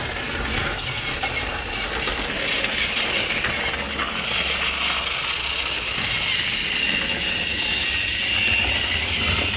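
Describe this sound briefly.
Battery-powered TrackMaster Thomas toy engine running on plastic track, its small electric motor and gears giving a steady whir with a light rattle from the wheels and truck.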